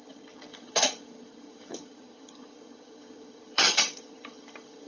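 A sharp crack about a second in, then a loud bang near four seconds in as a thin copper wire, shorted across the secondary of a salvaged UPS mains transformer fed straight from the mains without a variac, explodes.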